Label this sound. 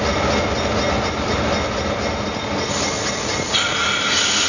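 train horn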